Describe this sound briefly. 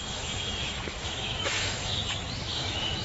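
Rural outdoor ambience: a steady high-pitched insect drone, a few short bird chirps and a low rumble of wind or handling on the microphone.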